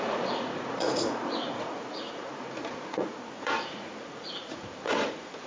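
Sharp metallic clicks and knocks from handling the AMD FX-8150's metal tin box while a blade works at its cardboard sleeve: about five separate clicks, the loudest near the end.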